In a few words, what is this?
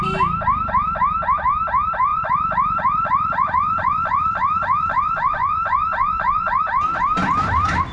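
level crossing alarm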